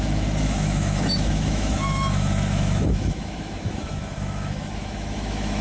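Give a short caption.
Small diesel engine of a Kubota compact tractor-loader-backhoe idling steadily.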